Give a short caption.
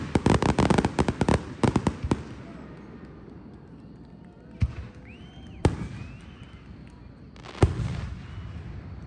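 Fireworks display.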